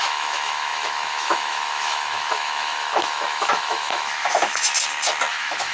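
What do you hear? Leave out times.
Pine boards being set down and shifted into place on a wooden table frame: scattered light wooden knocks and taps.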